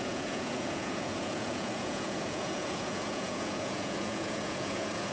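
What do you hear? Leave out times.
Jet engines of a departing Boeing airliner at takeoff thrust.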